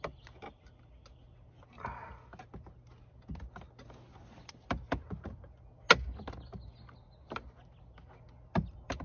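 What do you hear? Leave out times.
Irregular plastic clicks and taps from a plastic trim removal tool prying at a stubborn wiring-harness push pin on the windshield frame. One sharp click late on is the loudest.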